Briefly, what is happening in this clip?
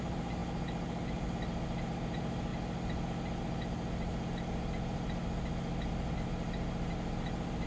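Bus diesel engine running parked during a stationary exhaust-filter regeneration.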